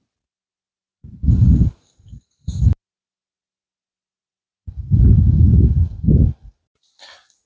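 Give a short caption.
Strong wind buffeting the microphone in irregular gusts.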